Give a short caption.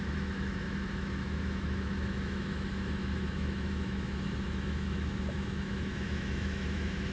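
An engine idling steadily: an even low hum that holds the same speed throughout.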